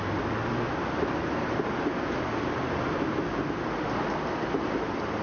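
Steady classroom room noise, a loud even hiss, with faint indistinct voices under it; a clear voice starts near the end.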